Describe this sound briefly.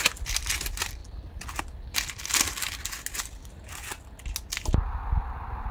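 Baked puff pastry and baking paper crackling and crinkling in irregular bursts as the flaky pastries are handled and moved onto a serving tray.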